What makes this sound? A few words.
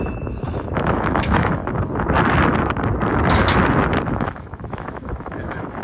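tie-down strap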